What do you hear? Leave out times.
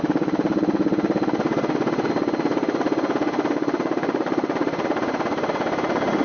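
Steady drone of an aircraft's engine heard from aboard.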